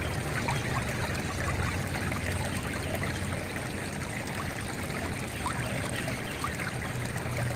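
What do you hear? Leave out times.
Shallow creek water flowing steadily over and around stones, a constant burble full of small trickles and splashes.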